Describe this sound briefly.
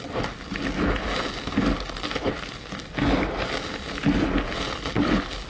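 Pasted gym chalk blocks being crushed, giving a dense, continuous crunching and crackling.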